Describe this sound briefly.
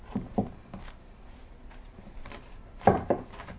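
Large machete chopping through a lavash-wrapped lula kebab and knocking on the wooden tabletop.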